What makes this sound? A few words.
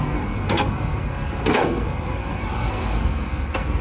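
engine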